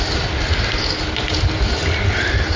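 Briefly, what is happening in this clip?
Bicycle riding along a paved asphalt trail: a steady rumble of tyre and wind noise on the microphone, with scattered light clicks.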